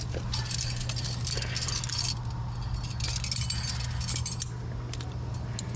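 Trad climbing rack jangling: metal carabiners and cams clinking against each other in two spells of quick, dense clinks, with a steady low hum underneath.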